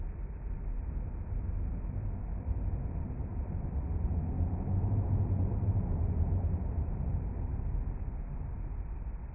This is actually a recording of me moving around a can of seltzer on a table slowed down 3 octaves.
Recorded on January 15th, 2022.